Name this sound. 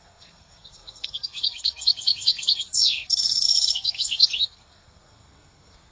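songbird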